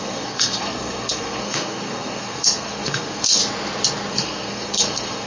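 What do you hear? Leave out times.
Irregular small metallic clicks and taps as a Torx screwdriver works the screws out of a hard disk drive's metal top cover.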